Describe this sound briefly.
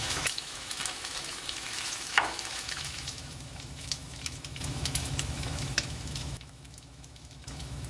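Wooden chopsticks stirring shredded cabbage, batter and squid in a glass bowl, with many sharp clicks and scrapes against the glass. Later, an okonomiyaki sizzling as it fries in a pan.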